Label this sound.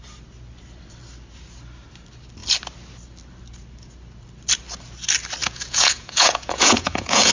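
coins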